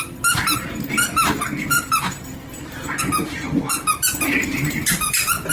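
A squeaky dog toy squeaks over and over in quick, irregular bursts as the cairn terrier chews and squeezes it.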